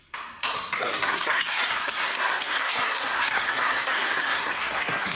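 Applause from a roomful of people clapping. It builds over about half a second near the start, holds steady, then cuts off abruptly at the end.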